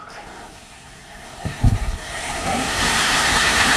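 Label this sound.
water flow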